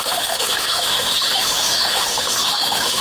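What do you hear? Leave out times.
Water trickling and splashing steadily: a thin stream from a pipe falls into a brimming ceramic basin, and the overflow pours from a stone spout into a stone cistern below.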